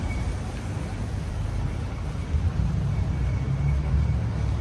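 Rainy city street: road traffic running past, a low vehicle rumble strongest midway, over a steady hiss of rain and wet road.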